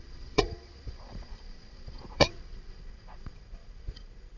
creating the sound by touching the iron strings which tie around the ceramics
18 October 2012, ~17:00